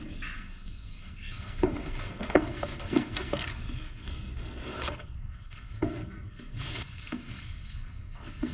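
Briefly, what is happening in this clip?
A long thin wooden rolling pin rolling out dough for thin flatbread on a floured round wooden board: rubbing and scraping.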